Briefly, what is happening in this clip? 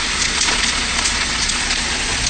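Spaghetti, sliced sausage and vegetables sizzling in a hot frying pan as they are stirred and tossed.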